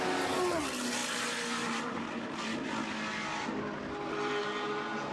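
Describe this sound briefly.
Historic Formula One cars racing past one after another, their high-revving engines running at full throttle. Each engine note drops sharply in pitch as the car goes by, several times over.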